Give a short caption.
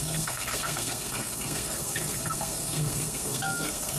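Water running from a kitchen tap into a sink while dishes are washed, with small clicks of handling throughout.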